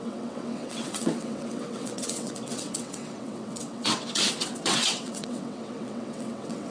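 A small Pomeranian-Chihuahua mix's claws clicking and scrabbling on a tiled floor as it chases a laser dot. There are a few scattered clicks at first, then a loud burst of scratching and scrabbling about three and a half to four and a half seconds in as it lunges and paws at the wall.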